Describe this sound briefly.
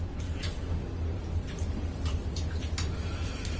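Mouth sounds of people eating with their hands: irregular wet chewing, lip smacks and finger-licking clicks, over a low steady hum.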